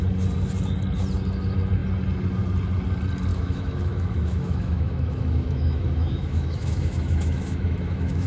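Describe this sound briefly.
A steady low engine hum, with a light crackle of dry leaves as a Weimaraner roots and sniffs through leaf litter.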